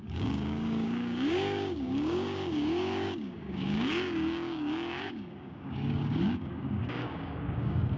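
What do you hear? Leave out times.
Mega truck engine revving hard, its pitch rising and falling over and over as the throttle is worked on and off.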